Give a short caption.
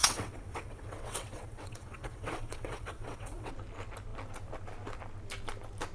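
Close-miked chewing and biting of a mouthful of mutton biryani eaten by hand.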